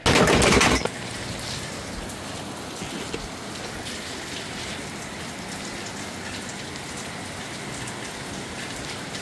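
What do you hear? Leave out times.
Steady rain falling, an even hiss.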